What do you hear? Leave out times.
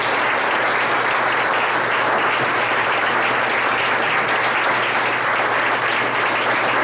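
Audience applauding: steady, dense clapping from a roomful of people.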